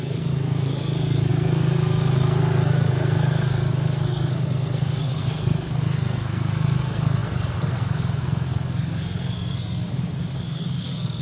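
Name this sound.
vehicle engine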